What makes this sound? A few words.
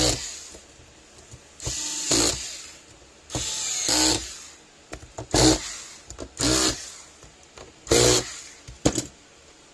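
cordless drill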